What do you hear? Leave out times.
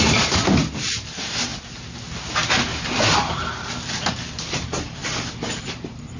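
Packing being handled while unboxing an exercise bike: rustling plastic wrap and cardboard and foam packing scraping and knocking.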